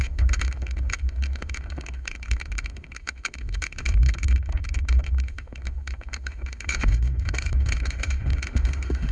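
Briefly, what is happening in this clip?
Wind rushing over the microphone of a camera mounted on an Atos VQ rigid-wing hang glider during a running launch, with rustling and knocking as the pilot's feet pound down the grassy slope.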